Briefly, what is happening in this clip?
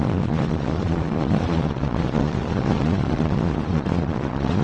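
Steady, even rush of wind buffeting the microphone of an MTI powerboat running at speed over open water, mixed with the boat's own running noise.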